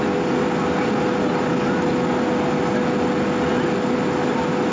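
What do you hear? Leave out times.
Steady cabin noise of an Airbus A310 in flight on approach, heard from a window seat over the wing: an even rush of jet engines and airflow with a few steady humming tones.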